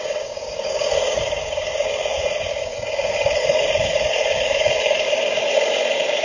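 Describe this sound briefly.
Radio-controlled scale Volvo L250 wheel loader working, its motors and hydraulics giving a steady whine with a rattle.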